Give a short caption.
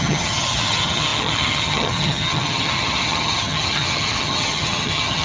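Handheld electric grooming tool running steadily with an even, high whirring hiss as it is worked over a small dog's coat.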